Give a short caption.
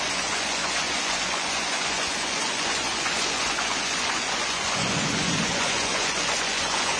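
Heavy rain and hail pelting a corrugated metal roof: a loud, dense, unbroken drumming clatter during a hailstorm.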